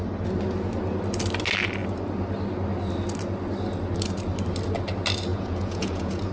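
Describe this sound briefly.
Crisp baked (non-fried) chakali, a rice- and gram-flour spiral snack, snapping and crackling as fingers break and crumble it. A few sharp cracks.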